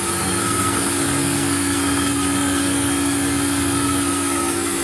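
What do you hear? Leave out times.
CNC milling machine contour-cutting aluminium with an end mill, the spindle and cut running steadily over the hiss of the air-driven coolant mister.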